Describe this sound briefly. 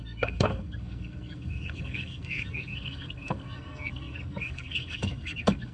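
Knife blade striking a wooden chopping board in scattered sharp knocks.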